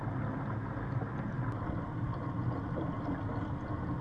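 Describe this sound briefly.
Steady rushing of water circulating through a salmon hatchery fry tank, with a constant low hum, heard underwater.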